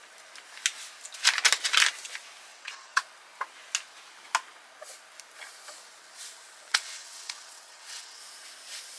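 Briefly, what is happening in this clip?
Foil MRE drink-powder pouch crinkling and a plastic water bottle being handled as the powder is tipped into it.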